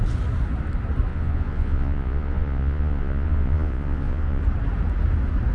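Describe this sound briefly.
Outdoor city ambience: wind rumbling steadily on the microphone over a faint, even hum of distant traffic.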